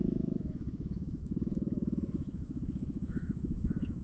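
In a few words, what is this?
fishing reel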